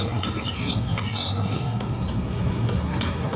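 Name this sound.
engine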